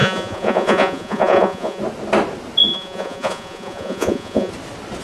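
A run of irregular knocks, clicks and clatters of objects being handled, with a brief high beep about two and a half seconds in.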